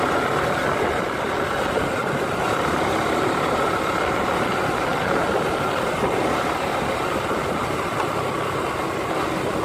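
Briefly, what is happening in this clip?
Motorcycle engine running steadily while riding, its pitch drifting up and down with speed.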